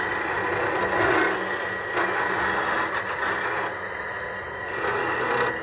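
1959 Rockwell Delta wood lathe running while a hand-held turning tool cuts a spinning wenge dowel: a steady hissing, rasping cut over a faint high whine, swelling and easing slightly as the tool moves along the work.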